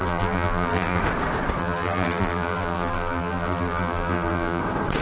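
Steady low background rumble with a few faint small clicks and one sharper click near the end.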